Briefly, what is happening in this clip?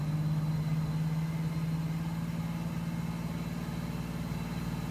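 Chevrolet Camaro engine idling steadily after its first start in three months.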